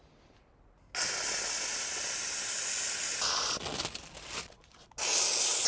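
Handheld steam cleaner's nozzle hissing as steam is blown onto window tint film to soften its adhesive: a steady hiss starting about a second in and lasting about two seconds, then, after a short weaker spell, a second, louder burst near the end.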